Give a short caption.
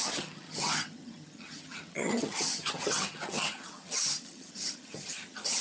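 Pug snorting and huffing in short, irregular bursts through its flat nose.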